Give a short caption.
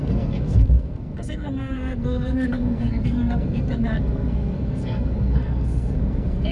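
Car cabin noise while cruising on an expressway: a steady low road and engine rumble.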